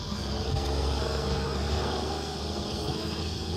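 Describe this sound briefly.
A steady high chorus of insects trilling, with a low steady drone of held pitch underneath.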